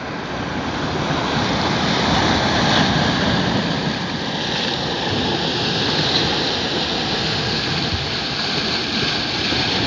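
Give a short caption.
Sea surf breaking and washing over a rocky shore.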